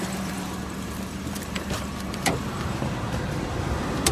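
Suzuki MR Wagon's 660 cc three-cylinder engine idling with a steady hum that fades out a little over two seconds in, while a few sharp clicks and knocks come as someone walks up and gets into the car.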